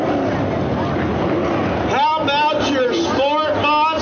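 Dirt-track sport modified race car engines running, their pitch rising and falling as the cars circle the oval. A man's voice talks over them from about halfway.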